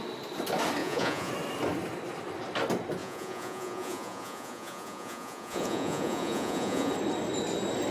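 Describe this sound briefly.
Siemens Combino NF8 electric tram running on its rails.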